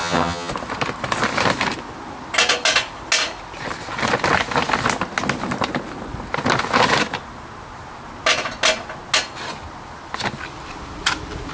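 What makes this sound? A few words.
charcoal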